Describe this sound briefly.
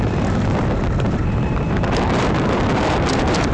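Motorbike engine running under way with wind rumbling on the microphone. Over it a siren sounds.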